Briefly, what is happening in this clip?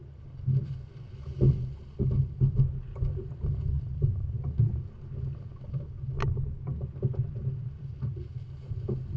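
Boat running with its Volvo Penta D4-225 diesel going steadily underneath, and water rushing and splashing along the hull.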